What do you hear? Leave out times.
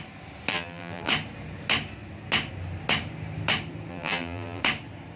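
Hand hammer forging a red-hot knife blade on a steel block anvil.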